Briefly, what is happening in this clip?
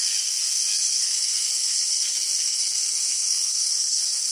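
Steady high-pitched chorus of forest insects.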